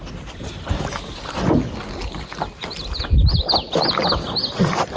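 Canoe paddling: water sloshing and splashing from paddle strokes, with a few low knocks against the hull, the loudest about three and a half seconds in. A bird sings a quick repeated chirping phrase in the background midway through.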